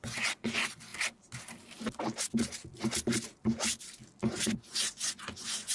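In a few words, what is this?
brush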